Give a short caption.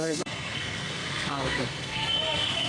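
Short snatches of people talking over steady outdoor background noise.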